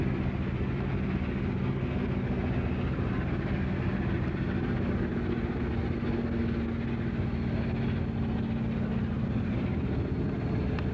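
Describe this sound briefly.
Diesel locomotives hauling a train, their engines a steady low drone with a constant hum over the rumble of the train.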